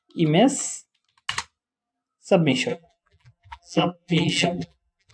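Typing on a computer keyboard: a few scattered key clicks, the clearest about one and a half seconds in.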